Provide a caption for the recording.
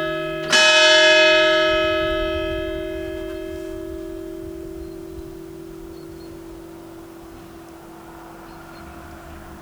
Soundscapes > Urban
Subject : Recording the bells in Quemigny 21220 from right next the down hall. Date YMD : 2025 September 09 at 14h Location : Quemigny 21220 Bourgogne-Franche-Comte Côte-d'Or France Hardware : Sennheiser MKE600 with foam windcover and a Tascam FR-AV2 Weather : Processing : Trimmed and normalised in Audacity. Notes : The bells ring on the hour, and half hour.